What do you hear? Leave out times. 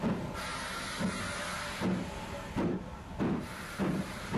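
BR Standard Class 4MT 2-6-0 steam locomotive with steam hissing loudly from around its cylinders and a run of exhaust chuffs.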